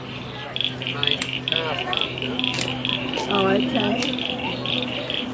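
Frogs calling in rapid, high-pitched pulsed trills, starting about half a second in and continuing, over people talking in the background and a faint low steady hum.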